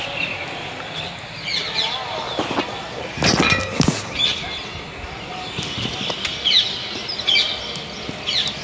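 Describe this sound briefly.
Small birds chirping repeatedly in the background, with two brief clusters of loud, sharp noises.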